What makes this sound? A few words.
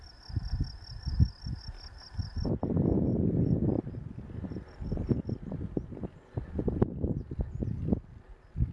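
cricket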